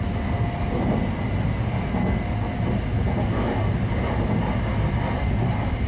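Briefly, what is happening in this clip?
Nankai 8300 series electric train running, heard from inside the front of the train: a steady low rumble with a motor whine that rises slowly in pitch as it gathers speed.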